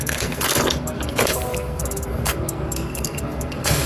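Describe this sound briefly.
Brush strokes through gelled hair.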